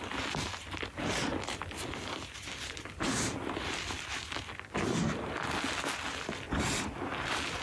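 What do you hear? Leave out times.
Blocks of gym chalk crushed and crumbled between bare hands over a heap of chalk powder.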